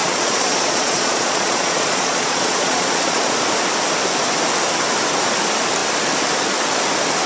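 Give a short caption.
River water rushing over a salmon pool, a steady noise of flowing current.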